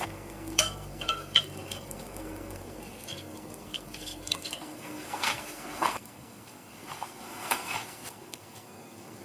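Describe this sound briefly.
Metal chopsticks clinking and scraping against a porcelain bowl as pieces of fried fish are moved and arranged: scattered light taps.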